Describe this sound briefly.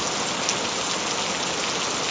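Heavy rain falling steadily: an even hiss of many drops splashing on wet surfaces.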